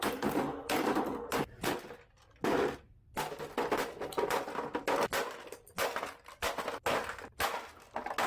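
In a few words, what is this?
table fan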